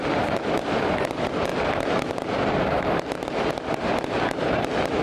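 Fireworks going off, golden shells bursting with a dense, irregular run of sharp cracks and pops, many to the second, over a constant rumble.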